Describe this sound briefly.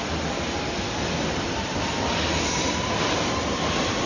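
London Underground Central line train (1992 stock) pulling out of the platform, loud and steady.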